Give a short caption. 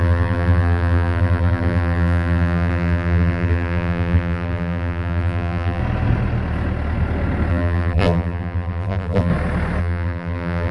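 Diesel engine of a Cat 416D backhoe loader running steadily at idle, its hum growing louder and softer a few times, with a few sharp clanks.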